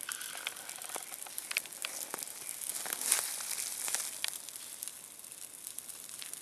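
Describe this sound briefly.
Low ground fire of a back-burn crackling through dry grass and forest litter: a dense, steady stream of small snaps and pops.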